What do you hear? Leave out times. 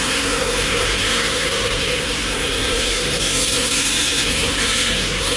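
Airbrush spraying: a steady hiss of air over the low, even hum of its compressor, while a light amber tint is applied to the side dot markers.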